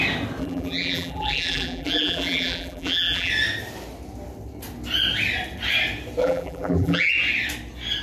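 Cockatiels calling: a string of short, repeated calls, about a dozen in all, the loudest about three-quarters of the way through.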